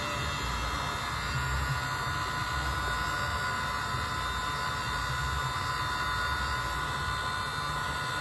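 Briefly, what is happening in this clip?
Mini leaf blower running steadily, a small electric motor's high whine over a rush of air, aimed at wet acrylic paint on the canvas to blow it out into petals.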